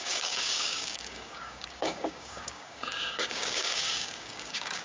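A teaspoon digging into a paper bag of granulated sugar, the paper rustling and the grains hissing, with one sharp click about two seconds in.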